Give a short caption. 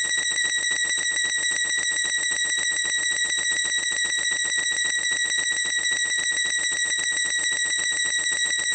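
A boy's high-pitched squeak, one unbroken note held at a single unchanging pitch with no pauses.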